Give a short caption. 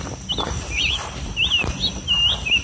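A songbird singing a quick series of short, twisting high chirps.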